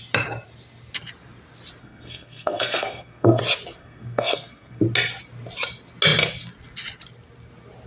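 Metal spoon scraping and clinking against a mixing bowl as flour is stirred into cake batter, in a run of about seven quick strokes.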